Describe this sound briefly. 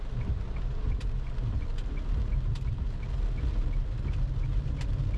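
Heavy rain falling on a car's roof and windscreen, heard from inside the cabin, over a steady low rumble of the car and its tyres on the wet road.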